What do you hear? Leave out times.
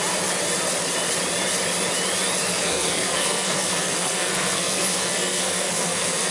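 Cardboard printing machine running with a steady hum over even mechanical noise, with faint high whines that rise and fall.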